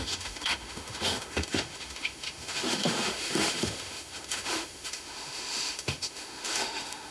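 Rummaging through a box of jewelry bits and trinkets: quiet, scattered small clicks, rattles and knocks, with a sharper click under a second in.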